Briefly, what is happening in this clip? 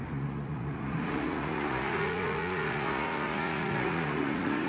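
Pickup truck engine at full throttle, pulling a weight-transfer sled down a dirt track.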